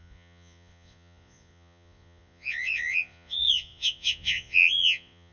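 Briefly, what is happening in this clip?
Oriental magpie-robin (kacer) singing loudly.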